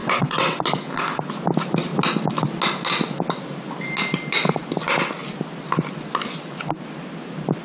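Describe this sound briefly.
A metal spoon scraping peanut butter out of a glass bowl into a stainless steel saucepan, a rapid run of clinks and scrapes against glass and steel.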